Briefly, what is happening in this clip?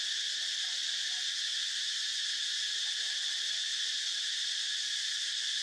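Steady high-pitched drone of an insect chorus, even and unbroken throughout.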